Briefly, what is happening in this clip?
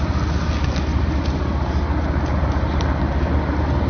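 Steady rumble of road traffic on a multi-lane highway.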